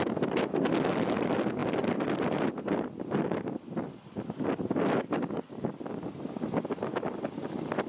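Wind buffeting the microphone in loud, irregular gusts that rise and fall, with dips around four and six seconds in.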